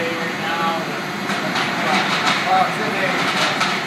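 Indistinct talk among several people over a steady warehouse machinery hum, with a run of short clatters in the second half.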